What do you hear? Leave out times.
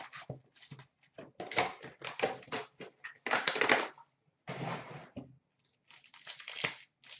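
Cardboard card box being handled and opened, and foil wrappers of O-Pee-Chee Platinum hockey card packs being torn and crinkled by hand.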